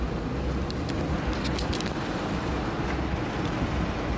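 Wind buffeting the microphone on an open, high observation deck: a steady low rumble that gusts up and down, with a few faint ticks about one to two seconds in.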